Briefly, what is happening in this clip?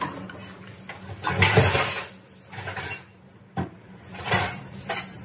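Cooking sounds from an aluminium pressure cooker and a pan: a spoon scraping and clinking against the metal while liquid is poured in and stirred. The clatter comes and goes.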